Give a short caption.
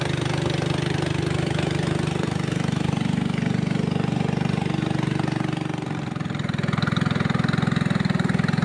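Small boat's engine running steadily under way.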